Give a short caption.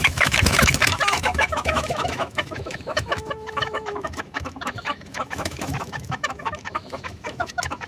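Serama bantam chickens clucking softly.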